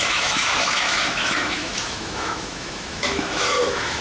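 Milk pouring in a splashing stream from a bowl into a pan of almonds fried in ghee, fading out about two seconds in. It is followed by faint stirring sounds from a slotted spoon and a single sharp tap near the end.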